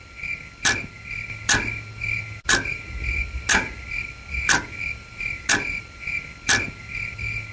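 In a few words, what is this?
clock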